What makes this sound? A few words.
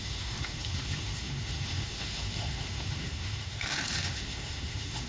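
pouring liquid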